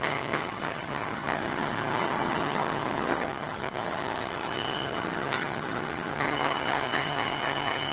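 Old trolleybuses and cars passing in city street traffic, with a steady rumble and a rhythmic clatter of about four clicks a second. A thin high squeal comes briefly about four and a half seconds in and again for a second and a half about six and a half seconds in.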